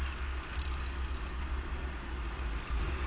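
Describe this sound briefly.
Car driving at road speed, with steady engine and tyre noise under heavy wind buffeting on the exterior-mounted camera's microphone.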